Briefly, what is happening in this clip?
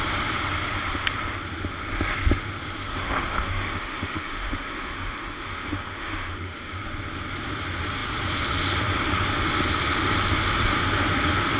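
Wind rushing over the camera's microphone and skis hissing over groomed snow during a downhill ski run, a steady rushing noise with a low rumble that swells and eases.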